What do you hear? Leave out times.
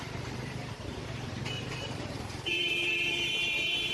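Street traffic: motorbike and car engines running close by.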